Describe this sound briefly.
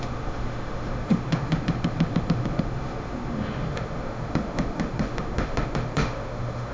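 Flat scraper clicking and tapping on a galvanized metal sheet as hardened sugar-painting figures are pried loose.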